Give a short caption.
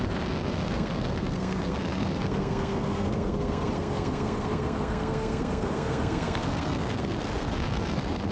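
Kawasaki Ninja ZX-10R inline-four engine running at cruising speed, its note rising slowly and stepping down in pitch a few times as it shifts up, under a steady rush of wind on the microphone.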